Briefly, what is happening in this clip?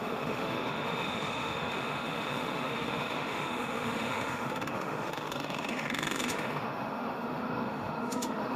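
Yamaha Jupiter MX 135 motorcycle under way.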